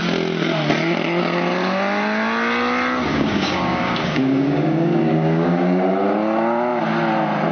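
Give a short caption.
Several autocross buggy engines racing on a dirt track, each revving up and dropping back again and again, with more than one car heard at once.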